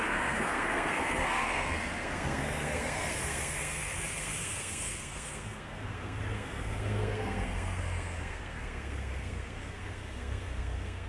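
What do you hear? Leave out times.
Street traffic.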